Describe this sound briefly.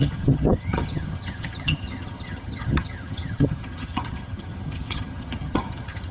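Tennis rally on a hard court.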